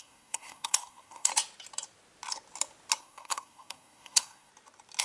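Irregular light metallic clicks and scrapes of a steel circlip being worked into its groove and turned into place on a Puch Maxi E50 moped clutch, where it holds the starter plate.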